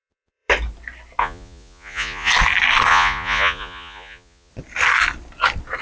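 Crunchy candy being chewed: a couple of separate crunches, then a denser stretch of crunching in the middle, and a louder crunch near the end.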